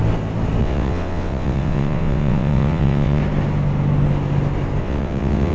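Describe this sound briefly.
Honda CG 125's single-cylinder four-stroke engine running steadily while the motorcycle is ridden, a low, even hum over a dense hiss of road and air noise.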